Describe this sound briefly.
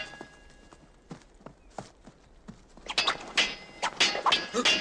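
Steel sword blades clashing.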